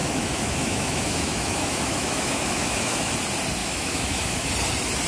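Sea surf breaking and washing in, a steady loud roar of rushing water. Near the end the sound shifts as the highest hiss drops away.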